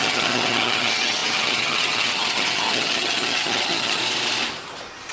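Garage door opener motor running and driving a sectional garage door along its track: a steady mechanical whir with a constant hum, which cuts off suddenly about four and a half seconds in as the door stops.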